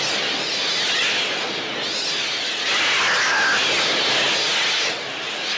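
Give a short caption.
A flock of attacking seagulls shrieking, many cries overlapping into one dense, continuous screech.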